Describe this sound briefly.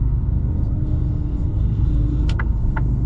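Mercedes Actros truck heard from inside the cab as it drives on: a steady low engine and road rumble.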